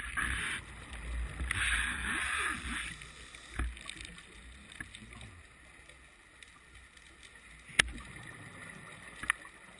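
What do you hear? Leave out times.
Muffled underwater rushing and bubbling noise heard through a camera housing.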